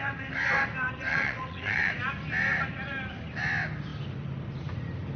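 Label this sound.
crow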